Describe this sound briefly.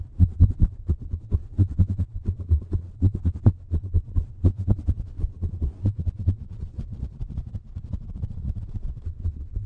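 Fluffy cloth rubbed and scrunched directly over a microphone: a continuous low rumbling rub with rapid scratchy crackles.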